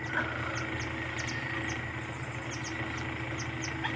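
Outdoor background of chirping insects and birds: a steady faint hum under short, high chirps that repeat irregularly, two or three a second.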